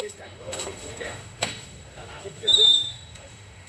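A referee's whistle gives one short, loud blast near the end, over faint voices of players and spectators. A single sharp slap comes about one and a half seconds in.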